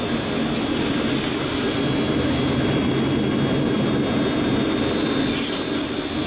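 Steady low mechanical hum of indoor room noise, such as ventilation or an appliance, with a faint high steady whine and a couple of faint ticks.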